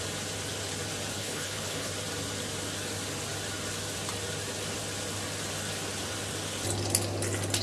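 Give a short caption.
Mackerel fillets sizzling steadily in hot oil in a non-stick frying pan.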